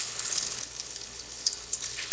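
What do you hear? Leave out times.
Egg-dipped beef shami kababs shallow-frying in oil in a nonstick pan, a steady sizzle.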